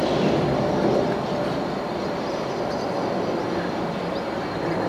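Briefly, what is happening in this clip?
Steady distant rumble of a pair of Class 66 diesel locomotives running away down the line, mixed with outdoor background noise.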